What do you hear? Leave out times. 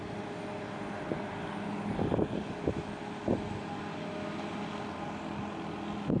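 Claas Jaguar self-propelled forage harvester chopping grass for silage, its engine and chopper a steady drone that grows slightly louder as it comes closer, with the John Deere tractor hauling the trailer alongside.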